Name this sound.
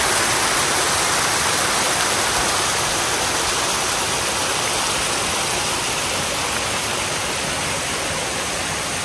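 waterfall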